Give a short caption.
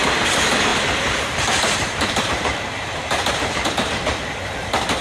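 Train hauled by the C56-160 steam locomotive with a diesel helper passing close by.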